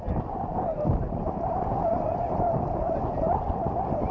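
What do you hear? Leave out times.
Wind buffeting the microphone aboard a sailing yacht under way, a gusty low rumble over a steady rushing wash.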